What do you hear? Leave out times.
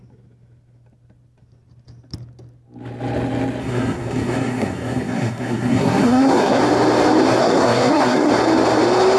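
High-powered countertop blender pureeing slivered almonds and water into almond milk.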